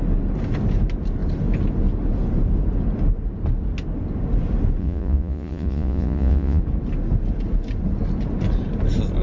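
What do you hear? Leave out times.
Steady low road and engine rumble inside a moving car's cabin, with scattered light clicks and rustles.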